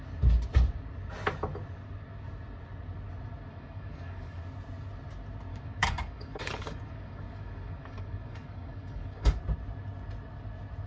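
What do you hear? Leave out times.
Foil pouches crinkling and rustling as they are handled, with several knocks of things set down on a counter.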